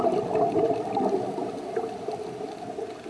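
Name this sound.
scuba regulator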